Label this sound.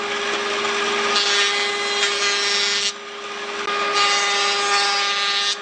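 power tool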